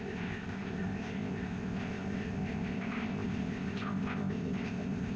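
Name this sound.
machine hum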